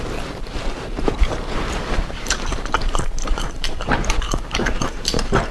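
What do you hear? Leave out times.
Close-up chewing and biting of spicy stir-fried sea snail meat, a dense run of short sharp mouth clicks.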